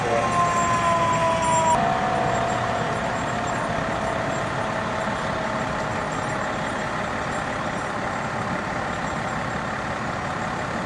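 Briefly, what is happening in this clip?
Fire engine siren winding down.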